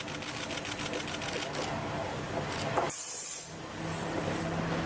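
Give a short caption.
KiHa 52 and KiHa 28 diesel railcars passing close by, their DMH17 diesel engines running with a fast, even rattling beat.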